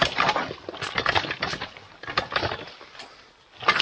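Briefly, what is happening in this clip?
A loaded two-wheeled hand cart clattering and bumping down a rocky dirt path, its wheels and frame knocking irregularly over stones and roots, with footsteps scuffing through dry leaves.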